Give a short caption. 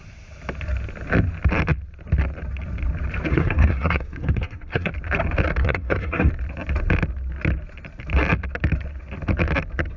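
Wind buffeting the microphone in a deep, gusting rumble over water rushing and splashing past the hulls of a NACRA 5.0 beach catamaran under sail.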